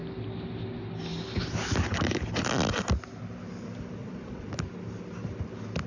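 Handling noise from a phone being moved: a loud rustling scrape of the microphone rubbing against a shirt, starting about one and a half seconds in and lasting about a second and a half, then two small clicks, over a steady low hum.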